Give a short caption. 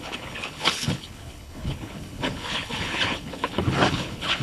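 Bolt cutters working at wire mesh: a scatter of short clicks and snips.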